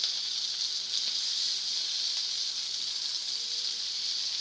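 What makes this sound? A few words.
frying fish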